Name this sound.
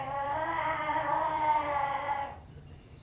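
man moaning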